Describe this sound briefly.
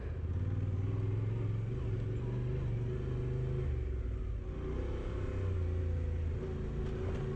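Motorcycle engine running as the bike is ridden along a rough, overgrown bush track, its pitch rising and falling with the throttle, with a few sharp clicks along the way.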